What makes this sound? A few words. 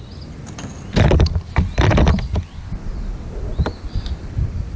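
kayak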